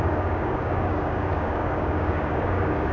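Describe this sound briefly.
Distant approaching EMD SD40-2 diesel locomotives, their 16-cylinder two-stroke engines running as a steady low drone that grows gradually louder.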